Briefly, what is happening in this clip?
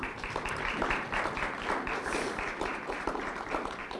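Audience applauding: a few scattered claps.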